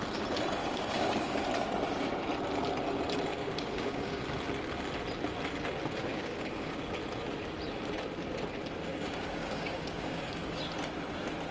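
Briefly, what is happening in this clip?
OO gauge model steam locomotives, a Class O4 and a WD 2-8-0, running with trains of coal wagons. Their motors whir steadily with a faint high whine, and the wheels click lightly over rail joints and pointwork.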